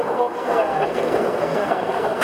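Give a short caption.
Skateboard wheels rolling on a concrete court.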